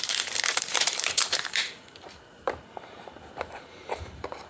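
Thin plastic wrapping crinkling and rustling for about two seconds as it is pulled off a new smartphone, then a few light clicks and taps as the phone is handled.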